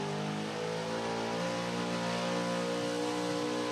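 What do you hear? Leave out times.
Square-body Chevrolet pickup's engine running hard at high revs under load, pulling a weight-transfer sled on a rough, mud-churned track.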